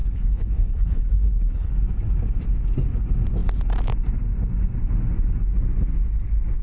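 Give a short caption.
Steady low rumble of a Honda car's tyres and engine, heard from inside the cabin while it drives at a constant speed.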